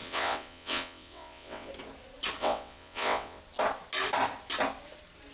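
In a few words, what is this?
spatula stirring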